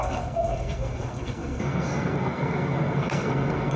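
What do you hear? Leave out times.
A dog behind a closed apartment door gives a few short, high whines that slide down in pitch, excited because it takes the passing footsteps for its owner coming home.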